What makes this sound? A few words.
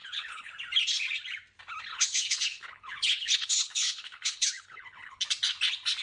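budgerigar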